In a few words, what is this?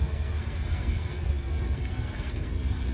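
freight train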